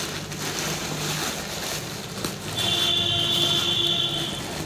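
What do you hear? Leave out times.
Plastic courier mailer bag crinkling and rustling as it is torn open and a cardboard box is pulled out, with handling knocks.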